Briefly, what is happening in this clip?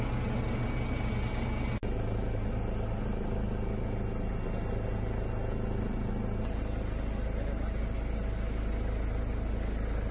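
Steady drone of a police helicopter's engine and rotors, heard from inside the cabin.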